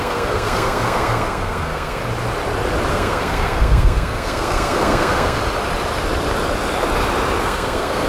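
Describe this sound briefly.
Gentle surf washing up on a sandy beach.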